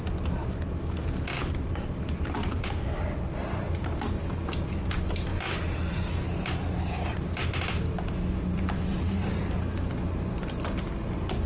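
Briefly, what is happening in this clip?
Irregular clicks and taps of computer keyboard keys, with a few short scratchy strokes, over a low steady hum.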